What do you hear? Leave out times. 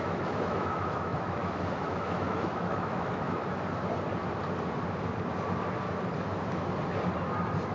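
Engines idling steadily, mixed with wind and lapping water.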